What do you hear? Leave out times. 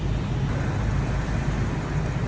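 Steady low rumble of motor traffic.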